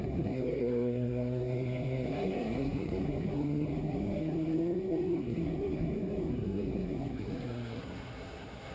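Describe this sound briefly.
Porsche 956 twin-turbocharged flat-six race engine heard on board, pulling hard up the hill with its pitch climbing and dropping at each gear change and lift.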